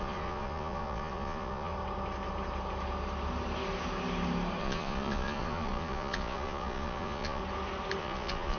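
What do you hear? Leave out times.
A steady machine hum with several held tones, and scattered faint clicks over it.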